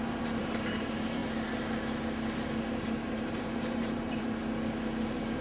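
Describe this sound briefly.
Steady hiss of heavy snow falling.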